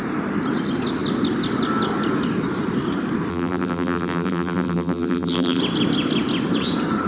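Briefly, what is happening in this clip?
Songbirds singing.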